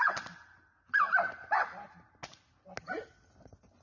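A German Shepherd barks hard and fast, about five barks in the first two seconds, as it lunges on the leash at an approaching man in personal-protection work. Two sharp cracks follow before the barking quiets.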